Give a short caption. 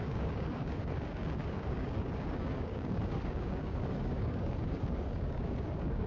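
Heavy, steady wind howling over the microphone of an open-cockpit Formula Ford at speed, with the car's engine running underneath.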